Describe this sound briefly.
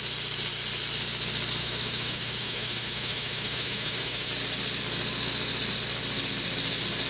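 Grizzly belt sander running with a steady hum while a celluloid pocket-knife handle cover is held against the moving abrasive belt, making an even hiss, to take out the deeper scratches.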